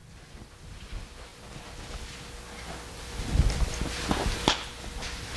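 Handling noise at a pulpit microphone: a low rumble of rustling and bumping that grows louder about three seconds in, with a few sharp clicks, over a faint steady hum.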